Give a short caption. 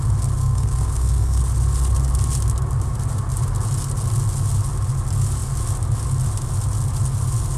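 Steady low road rumble and engine drone of a car cruising on a highway, heard from inside the cabin, with an even hiss of tyres on a wet road and rain over it.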